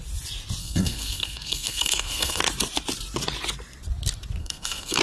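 Folded slip of paper being unfolded by hand: irregular crinkling and rustling, busiest about two seconds in.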